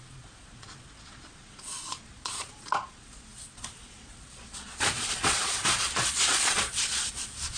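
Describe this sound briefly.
A few light clicks and knocks.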